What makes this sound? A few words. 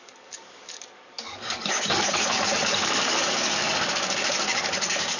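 engine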